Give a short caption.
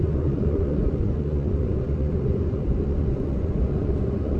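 Airliner jet-engine noise heard inside the cabin during taxi.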